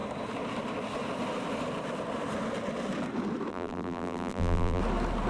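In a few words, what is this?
big wheel tricycle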